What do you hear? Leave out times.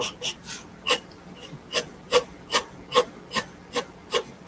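Pencil scratching on drawing paper in short, faint sketching strokes.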